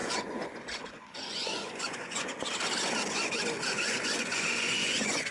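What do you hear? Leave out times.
RC monster truck's motor whining, rising and falling in pitch with the throttle as it drives and jumps, with a few sharp knocks from the truck hitting ramps or the ground.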